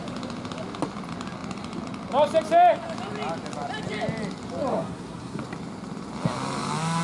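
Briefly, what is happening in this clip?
Shouting voices of players and coaches across an outdoor football pitch.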